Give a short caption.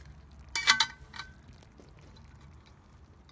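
Cast iron lid of a Lodge Dutch oven clinking against the pot as it is handled.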